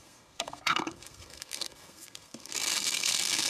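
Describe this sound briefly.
Objects being handled at close range: scattered knocks and clinks.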